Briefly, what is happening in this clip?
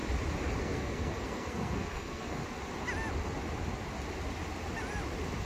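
Surf washing on the beach with wind rumbling on the microphone.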